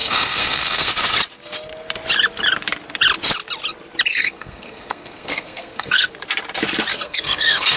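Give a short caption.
Heavy cast-iron metal shaper being dragged off a trailer by a chain.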